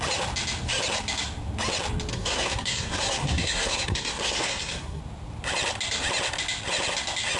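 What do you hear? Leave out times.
Airsoft AK-47S rifle firing long full-auto bursts.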